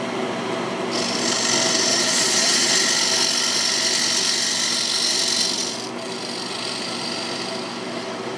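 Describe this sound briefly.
Wood lathe running with a steady motor hum while a scraper cuts into the spinning rectangular bowl blank in several harsh scraping passes.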